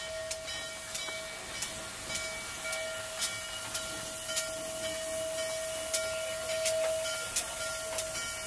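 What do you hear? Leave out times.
Norfolk and Western 611, a J-class 4-8-4 steam locomotive, standing with steam hissing steadily.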